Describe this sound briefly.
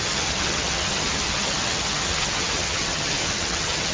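Steady hiss with a low, even hum underneath and no other sound: noise from the audio feed with no program sound on it.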